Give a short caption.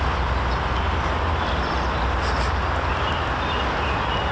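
Steady outdoor background noise with a low rumble, and a small bird chirping: a few faint calls.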